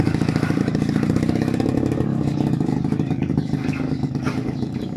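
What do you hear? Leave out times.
Motorcycle tricycle (motorcycle with a sidecar) running as it pulls away and rides off, its engine growing steadily fainter.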